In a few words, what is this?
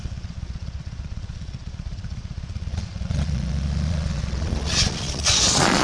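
motorcycle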